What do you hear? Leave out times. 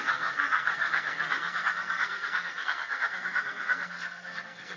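Dapol A4 model locomotive's DCC sound decoder playing steam-engine sounds through a tiny sugarcube speaker.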